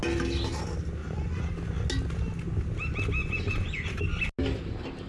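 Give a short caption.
Metal spatula clinking against a metal cooking pot a few times while stirring fish curry.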